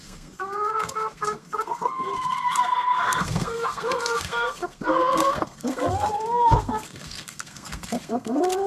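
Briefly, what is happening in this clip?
Domestic chickens, hens and a rooster, clucking and calling.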